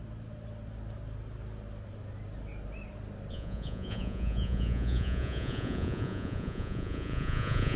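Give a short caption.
Road traffic passing close by.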